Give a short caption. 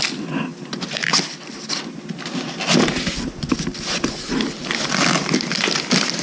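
Cardboard box flaps scraping and plastic packaging bags crinkling as parts are handled and pulled from a box, with scattered small clicks.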